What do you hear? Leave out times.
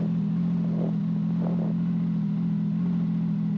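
Snowmobile engine idling steadily, an even low hum that holds the same pitch and loudness throughout.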